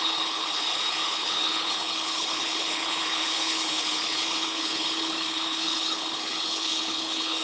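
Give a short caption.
Jet engines of a McDonnell Douglas three-engined freighter running steadily at low taxi thrust as it rolls along the runway: a constant high-pitched whine over a hum.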